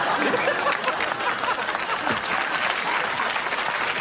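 Studio audience applauding, with some laughter mixed in.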